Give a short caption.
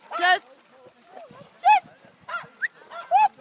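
Dogs barking in short, high-pitched yaps, about ten of them in quick, irregular succession.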